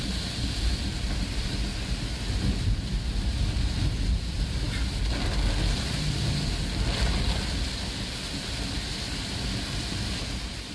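Heavy rain drumming steadily on a moving vehicle, heard from inside, with a deep continuous rumble underneath. The loudness dips briefly near the end.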